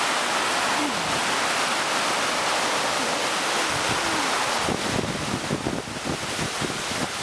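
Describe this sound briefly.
Water pouring over the Saville Dam spillway weir in a steady, loud rush: the reservoir is full and overflowing with spring snowmelt and heavy rain.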